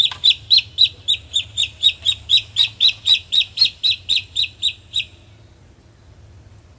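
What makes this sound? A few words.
duckling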